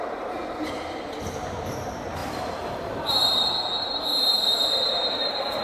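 Referee's whistle blown in one long steady blast of about two and a half seconds, starting a little past halfway, signalling the end of the first half. It sounds over the general noise of a sports hall.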